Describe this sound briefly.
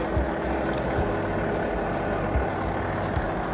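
Steady road traffic on a busy multi-lane highway.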